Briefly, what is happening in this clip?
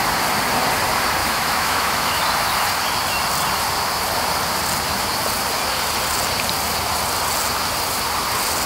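Insects chirping steadily in a high, even drone over faint outdoor background noise.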